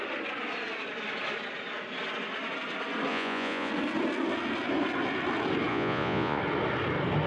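An F/A-18 Super Hornet's twin GE F414 turbofan engines in a fast display pass: loud, steady jet noise with a sweeping shift in pitch as it goes by. The low rumble grows heavier over the last few seconds.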